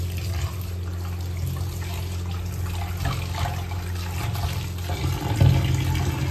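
Tap water running steadily into a steel bowl of raw chicken pieces in a stainless steel sink, splashing as a hand rubs and turns the chicken, over a steady low hum.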